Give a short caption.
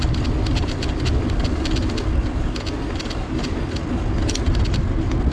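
Wind rushing over a bicycle-mounted camera's microphone while riding, mixed with steady road and traffic noise.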